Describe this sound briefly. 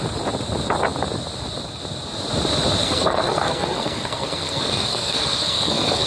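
Motorcycle running along a rough dirt road, with jolts and rattles from the uneven surface and a steady high-pitched whine over the engine.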